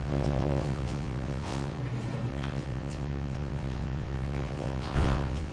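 Steady low hum of restaurant room noise with faint clatter, and a single sharp thump a little after four and a half seconds in.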